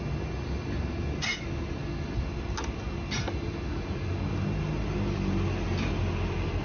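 Four sharp clinks of kitchen utensils and dishes being handled, the loudest about one and a half seconds in, over a steady low background hum.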